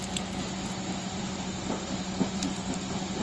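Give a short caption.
Dry roselle (Hibiscus sabdariffa) seed pods crackling and rustling as fingers pick them apart and rub out the seeds.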